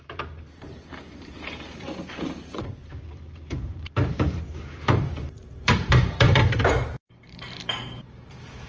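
Glass and clear plastic food-storage containers being set down and slid on refrigerator shelves: a run of clinks and knocks, busiest about three and a half to six and a half seconds in.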